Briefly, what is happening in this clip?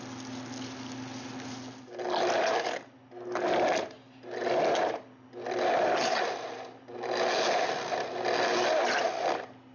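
Blendtec commercial blender pulsing mango chunks into purée.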